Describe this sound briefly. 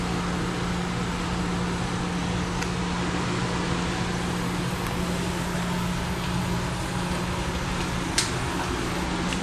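Steady hum of commercial kitchen machinery: a constant low tone under an even wash of fan-like noise.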